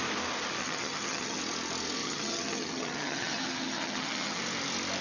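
A pack of quarter midget race cars racing past, their small single-cylinder four-stroke engines running hard in a steady, loud drone.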